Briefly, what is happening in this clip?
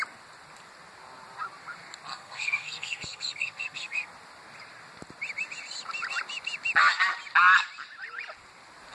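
Greylag geese honking close by, in short repeated calls.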